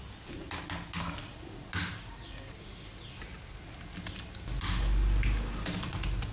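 Computer keyboard keystrokes, a handful of scattered clicks rather than steady typing, the sharpest about one and a half seconds in. A brief low rumble comes in about four and a half seconds in.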